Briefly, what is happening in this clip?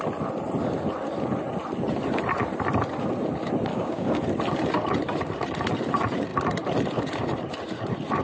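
A hardtail-style trail ride heard from the rider's chest: mountain bike tyres rolling fast over a dirt singletrack with wind rushing over the action camera's microphone, and a steady patter of small rattles and knocks from the bike.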